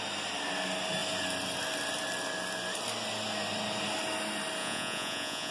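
Shark upright vacuum cleaner running steadily as it is pushed over carpet: an even rush of air with one constant tone from the motor.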